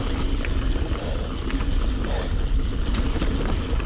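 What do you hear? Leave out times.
Mountain bike riding fast down a dirt singletrack, heard from a rider-worn camera: tyres rolling over dirt and stones with a constant low rumble, and the bike rattling and knocking over bumps.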